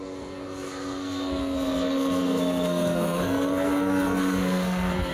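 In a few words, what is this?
RC airplane engine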